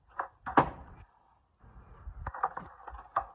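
A couple of handling knocks, the loudest about half a second in, then skateboard wheels rolling on a concrete driveway with several sharp clacks of the board, the last near the end as a kickflip is attempted.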